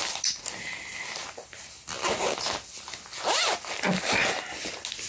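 Zipper of a cloth knitting tote bag being pulled in a few short strokes, starting about two seconds in.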